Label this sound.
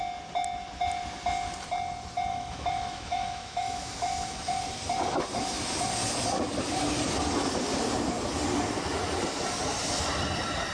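level crossing bell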